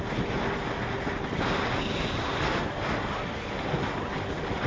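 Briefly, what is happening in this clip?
Steady rush of wind noise over a microphone on a Parrot Disco fixed-wing drone in flight, swelling and easing a little, with a faint steady hum underneath.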